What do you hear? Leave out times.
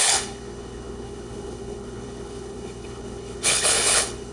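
Batiste dry shampoo aerosol can spraying onto hair in two short hisses.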